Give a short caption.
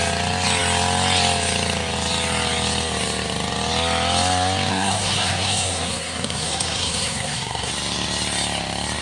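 Backpack brush cutter's small petrol engine running throughout, its pitch wavering up and down as the throttle is worked.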